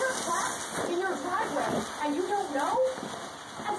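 People talking, their words indistinct.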